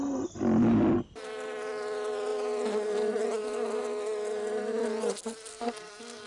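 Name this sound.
animals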